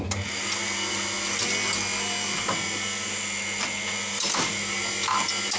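Wurlitzer Atlanta jukebox's record-changing mechanism running as the 45 rpm single is lifted off the turntable and returned to the magazine. About half a second in, a low hum gives way to a steady motor whine with scattered clicks, then two loud clacks close together about four and a half seconds in and a few more clicks before it fades.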